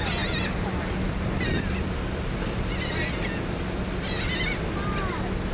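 Gulls calling, a handful of short high wavering cries every second or so, over a steady rush of wind and churning wake with a low, even ferry engine hum.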